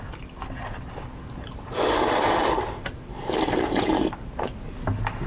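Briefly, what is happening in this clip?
A person slurping hot broth from the rim of a bowl.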